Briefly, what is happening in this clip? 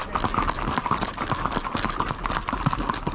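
Horses' hooves clip-clopping: many quick, overlapping hoofbeats, as from several horses walking together.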